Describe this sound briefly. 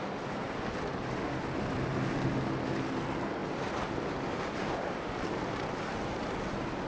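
Snowstorm wind blowing steadily, a dense unbroken rush of noise.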